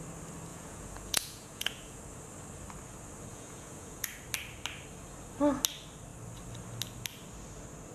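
Sharp plastic clicks and ticks, a few at a time, as the cap of a small plastic milk bottle is twisted and worked open by hand, with a short hummed vocal sound about five and a half seconds in.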